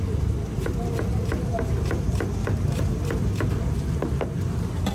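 Knife chopping spring onions on a plastic cutting board: quick, even strokes about three a second, over a steady low rumble.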